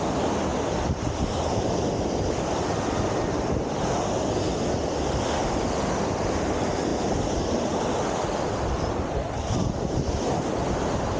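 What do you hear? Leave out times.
Small ocean waves breaking and washing up the sand, with wind rumbling on the microphone.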